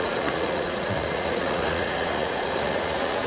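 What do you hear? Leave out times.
Continuous, even din of a busy exhibition hall, with RC model machines working. It is a steady rumble and hiss in which no single sound stands out.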